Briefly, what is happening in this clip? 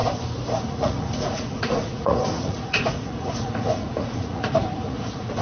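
Wooden spatula stirring and scraping scrambled eggs around a nonstick frying pan, with irregular knocks and taps of the spatula against the pan.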